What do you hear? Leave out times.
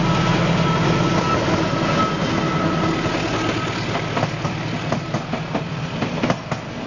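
A diesel-hauled express passenger train passing.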